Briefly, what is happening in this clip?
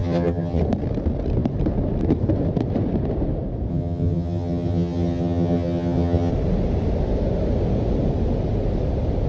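Explosive demolition charges going off in the piers of an old bridge.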